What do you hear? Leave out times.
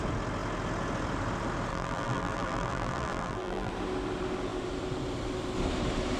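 Tractor engine running steadily while its front-end loader holds a grain hopper over a trailer.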